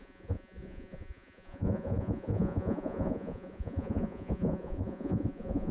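Thunder from a passing storm: a low rumble that breaks in suddenly about one and a half seconds in and keeps rolling, with irregular crackles.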